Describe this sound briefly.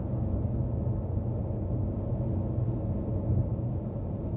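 Steady low road and tyre rumble of a car cruising at highway speed.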